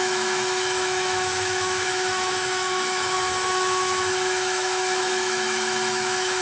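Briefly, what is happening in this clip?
CNC wood lathe's high-speed carving spindle running with a steady whine as it cuts spiral grooves into a wooden baluster.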